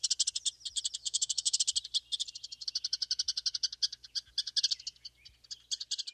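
Squirrel giving rapid trains of high-pitched chip calls, many per second, in runs broken by short pauses, stopping a little before the end.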